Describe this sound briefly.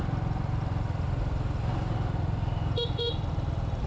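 Steady low rumble of riding in road traffic.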